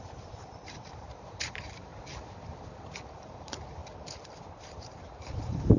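Hand trowel scraping and digging into soil and bark mulch, with faint short scrapes and clicks every second or so over a steady low rumble. Near the end there is a short, louder low rumble.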